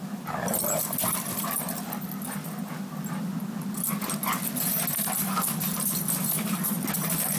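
Dogs playing rough together: scuffling and paws scraping through wood-chip mulch, picking up about half a second in and again through the second half, over a steady low hum.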